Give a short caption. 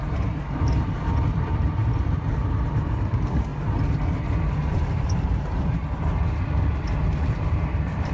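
ASK 21 glider rolling out on a grass runway after landing: a steady low rumble of the wheel and airframe over the turf.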